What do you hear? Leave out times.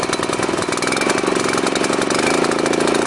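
Honda GX340 11 hp single-cylinder four-stroke petrol engine running without pause.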